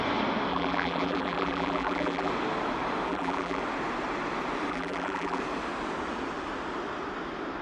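Boeing 747-8 freighter's four GEnx jet engines, a broad steady roar just after the jet has passed low overhead on final approach, fading slowly and losing its hiss as the aircraft moves away toward touchdown.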